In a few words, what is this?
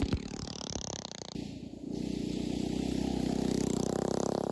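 small engine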